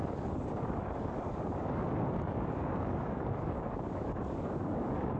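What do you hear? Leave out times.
Motorcycle riding along with its engine running and a steady rumble of wind on the helmet-mounted camera's microphone.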